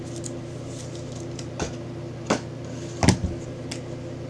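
A clear plastic toploader card holder handled and set down: four short plastic clicks and taps, the loudest about three seconds in, over a steady low hum.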